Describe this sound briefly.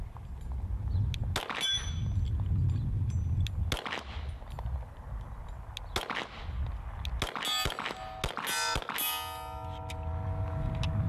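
Glock 34 9mm pistol firing at steel plates.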